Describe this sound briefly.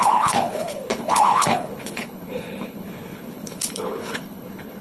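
Jump rope double-unders.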